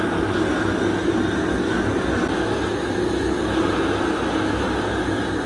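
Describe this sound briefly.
Large propane torch burning with a steady, unbroken rush of flame, heating a cast-iron pan of zinc to melt it.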